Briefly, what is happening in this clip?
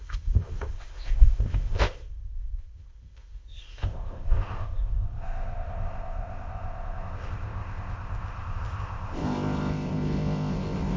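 Metal tractor snow chains clink and knock as they are handled on the tyre.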